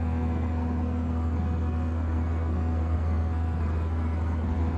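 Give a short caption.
Diesel engine of the Botchan Ressha locomotive, a diesel built to look like a steam engine, running steadily.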